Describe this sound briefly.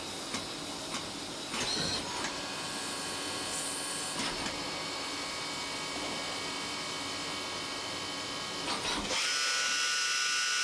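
Nomura NN-20JR Swiss-type CNC automatic lathe machining a part, with cutting noise and scattered clicks.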